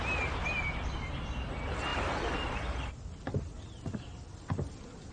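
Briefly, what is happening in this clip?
Steady outdoor ambience with a few short bird chirps.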